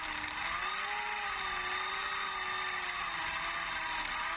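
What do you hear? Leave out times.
Small open-wheel dirt-track race car's engine heard from on board, over a steady rush of engine and wind noise.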